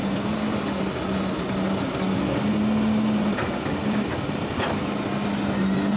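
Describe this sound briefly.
Diesel engine of a Sany SY365H 36-ton crawler excavator running.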